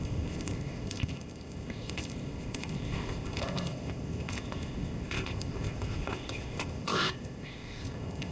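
Cooking pots and utensils clinking and knocking now and then, with one louder, longer clatter about three-quarters of the way through.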